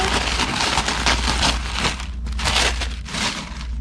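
Tissue-paper wrapping crinkling and rustling in irregular bursts as it is torn open and pulled back by hand, dying down near the end.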